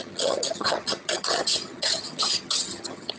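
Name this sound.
scissors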